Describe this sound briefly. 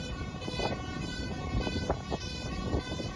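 Two-tone hi-lo siren of a fire-service DAF hook-lift truck, alternating steadily between two pitches over engine and road rumble.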